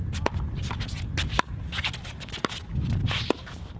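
A pickleball rally: paddles strike the hard plastic ball in sharp, ringing pops about once a second, with players' feet shuffling on the court between shots.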